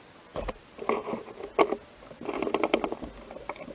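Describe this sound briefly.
Wooden segmented rings and an MDF disc being handled and fitted together on a lathe: light wood-on-wood clicks and knocks.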